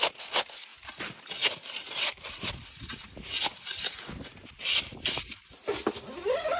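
Small snow shovel digging and tossing snow against the skirt of a pop-up ice fishing shack to bank it down, in a run of irregular crunching, scraping strokes.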